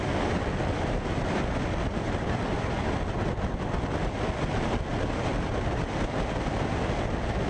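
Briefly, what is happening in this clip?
Onboard sound of a 2001 Yamaha YZF-R1's inline-four riding at a steady cruise: a steady rush of wind and road noise with the engine running beneath, with no shifts or revs.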